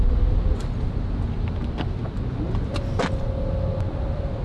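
Power tailgate of a Mercedes-AMG GLE 63 S coupé opening, its electric motor giving a steady whine. A short whine comes at the start, then a longer one glides up in pitch about three seconds in and holds until near the end, with a sharp click as it begins.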